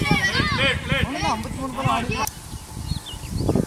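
Young players' voices calling out across the cricket field for about two and a half seconds as the ball is played, then dropping away.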